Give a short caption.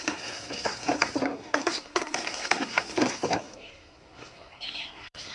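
A metal spoon scraping and clicking against a cooking pan as it stirs thick, bubbling jaggery syrup with peanuts and sesame, kept moving so the mix doesn't burn.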